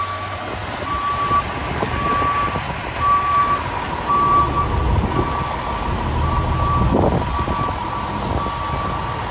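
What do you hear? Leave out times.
Fire department aerial ladder truck backing up, its reversing alarm beeping steadily at one pitch over the engine running.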